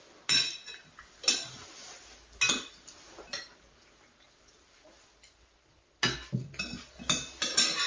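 Spoons and chopsticks clinking against ceramic bowls while eating: irregular sharp clinks with a brief ring, coming close together for a couple of seconds past the middle.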